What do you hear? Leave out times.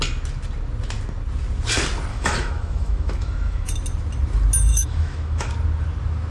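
Plastic tyre lever clicking and scraping against a bicycle wheel's rim and rubber tyre as the tyre and inner tube are pried off, in scattered clusters of clicks over a low steady rumble. The inner tube burst at the valve while being pumped and is being replaced.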